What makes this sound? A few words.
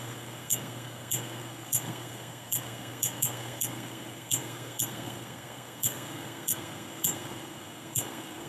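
computer mouse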